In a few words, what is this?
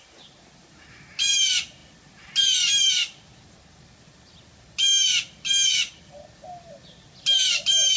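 blue jay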